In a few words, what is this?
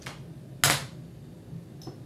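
lab equipment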